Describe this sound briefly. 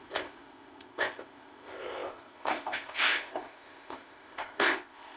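A steel straight edge handled on a wooden table top: a few sharp metallic clicks as it is set down and shifted, between short scratchy rubbing and marking strokes along the rule.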